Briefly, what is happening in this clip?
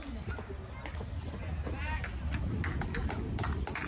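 Open-air background between plays: faint voices, a low steady rumble, and many scattered short clicks and taps.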